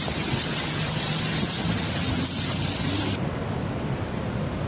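Fast-flowing floodwater rushing, a loud steady noise. About two-thirds of the way through it cuts to another stretch of torrent that is a little quieter and duller.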